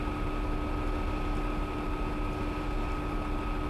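Steady background noise: an even hiss and low rumble with a constant low hum and a higher steady whine, and nothing starting or stopping.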